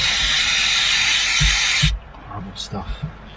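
Aerosol spray can with a straw nozzle hissing in one continuous burst of about two and a half seconds, cutting off suddenly, with two low knocks near the end of the spray and a few light handling knocks after it.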